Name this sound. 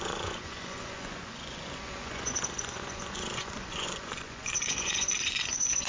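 cat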